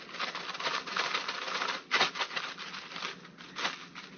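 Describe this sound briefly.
Dried seasoning flakes rattling inside a plastic shaker jar as it is shaken again and again over a baking dish, with a few short pauses between rounds of shaking.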